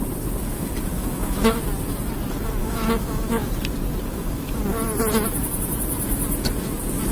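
Flying insects buzzing past several times, each buzz brief and wavering in pitch. Behind them is very high-pitched insect stridulation, which pulses rapidly for about two seconds a little past the middle and then runs on steadily near the end.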